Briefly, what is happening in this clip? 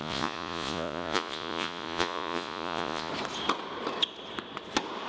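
Tennis rally: rackets strike the ball and the ball bounces on the court, heard as repeated sharp knocks over a steady, loud background noise.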